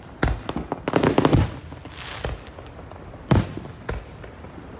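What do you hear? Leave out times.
Aerial fireworks shells bursting overhead.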